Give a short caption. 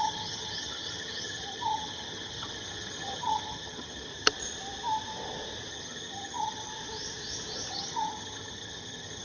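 Forest ambience: a steady high insect drone.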